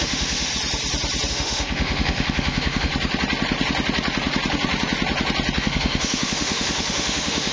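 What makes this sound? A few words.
circular saw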